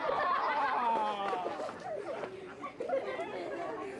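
Several children's voices chattering and talking over one another, with no clear words.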